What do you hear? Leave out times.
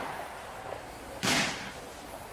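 Eight-shot roman candle firing.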